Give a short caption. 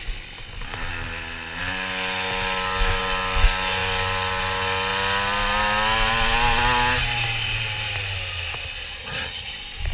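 Minimoto's small two-stroke engine revving hard.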